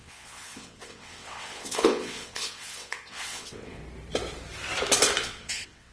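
Small metal parts, brass pins and fittings, clicking and rattling as they are gathered off a wooden workbench into a plastic container. A sharp knock about one and a half seconds in is the loudest sound, and there is a dense clatter near the end.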